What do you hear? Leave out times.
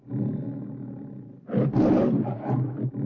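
The MGM lion logo's roar.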